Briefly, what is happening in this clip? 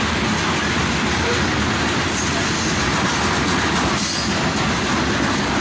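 Freight train of covered hopper cars rolling past close by: steady rumble of steel wheels with clicks over the rail joints and high wheel squeal coming and going.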